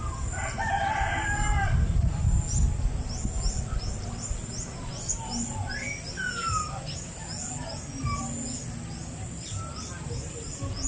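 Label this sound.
rooster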